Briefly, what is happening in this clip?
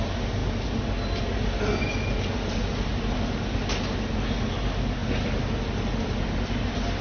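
A steady low mechanical rumble.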